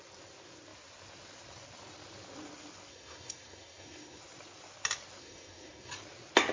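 Cream being poured into a hot kadhai of fried spiced peas, with a faint steady sizzle from the pan. Near the end a metal spoon clinks sharply a few times.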